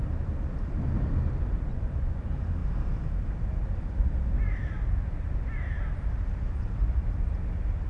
Molo, Punto Franco Nord, Trieste, Italy - train nearby